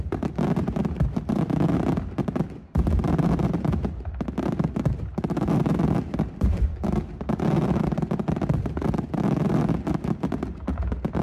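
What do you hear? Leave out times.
Aerial firework shells bursting in a rapid, near-continuous barrage, the reports and crackle running together with only a few brief lulls.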